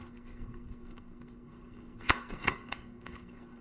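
Tarot cards being handled: light rustling and flicking, with two sharp card snaps a little past halfway. A faint steady hum runs underneath.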